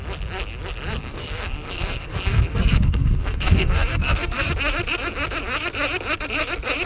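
Continuous chirping of many small animals in the open, with low rumbling on the microphone, both dropping away near the end.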